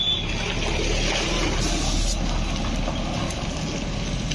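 Compressed air from a hose chuck filling a motorcycle's front tyre: a steady hiss of air over a low, even hum.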